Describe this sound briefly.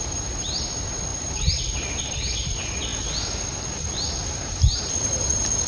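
Outdoor ambience of insects and birds: a steady high-pitched insect whine.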